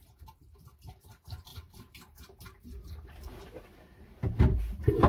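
Pink antifreeze poured from a bottle into a manual marine toilet bowl, a faint trickle. About four and a half seconds in come several quick, loud strokes of the toilet's manual pump handle.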